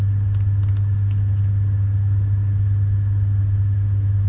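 Steady low electrical hum, the loudest thing throughout, with a few faint soft ticks in the first second and a half as flour is poured from a paper bag into a plastic bowl.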